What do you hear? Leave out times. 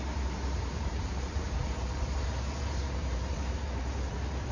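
A steady low engine rumble under an even hiss, unchanging throughout, with a faint steady tone above it.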